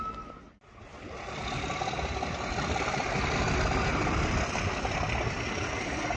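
A train of new, unpowered Class 720 electric multiple unit coaches rolling past at low speed, with steady wheel-on-rail running noise that grows to its loudest about three and a half seconds in. The sound drops out briefly about half a second in.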